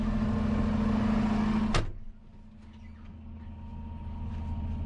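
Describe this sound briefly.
Fendt 828 Vario tractor's six-cylinder diesel idling, heard loud and open.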